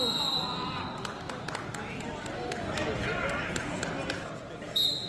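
A referee's whistle blown twice, a steady high blast of under a second near the start and a shorter one near the end, over crowd voices.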